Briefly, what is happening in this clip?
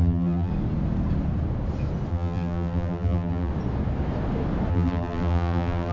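City street traffic: a steady low rumble of vehicle engines and road noise.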